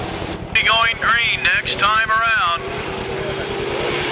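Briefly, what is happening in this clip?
Engines of a field of four-cylinder mini stock race cars running together as the cars roll past at pace speed, a steady dense engine drone.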